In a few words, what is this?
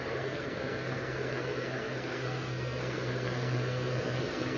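vehicle engine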